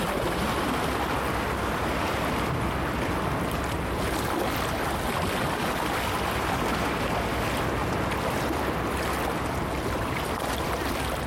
Gushan District, Kaohsiung - The waves move
Sound of the waves, Beach
Zoom H2n MS+XY